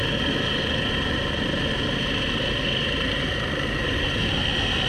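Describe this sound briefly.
Helicopter turbine engine and rotor running steadily, heard from just outside the open cabin door: a low rumble under several steady high whining tones.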